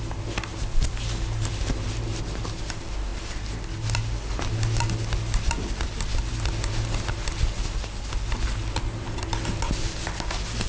Hazel Tindall knitting with a belt, Aith, Shetland Islands, UK - Hazel Tindall - crowned the World's fastest knitter in 2008 - knitting with a traditional Shetland knitting belt
In 2008, Hazel Tindall won the International Championship for the World's Fastest Knitter, completing 262 stitches in under 3 minutes, which is completely amazing, and definitely a knitting speed to aspire to! In Shetland, knitters have traditionally knitted garments with the aid of a special belt. The belt is made of leather and has a stuffed cushion with holes in it, stuffed with horsehair. Into this stuffed cushion, the knitter can shove the end of a very long steel needle, freeing up the hand which would have otherwise held that needle, and holding the garment firmly in place while the knitter progresses with it. Many of the traditional Shetland garments such as "allovers" (sweaters covered all over with a coloured pattern) are knit on long steel needles in this way. Hazel has a beautiful collection of old knitting belts, many of which are worn and show signs of being damaged by repeatedly having sharp steel needles shoved into them!
7 August, 10:21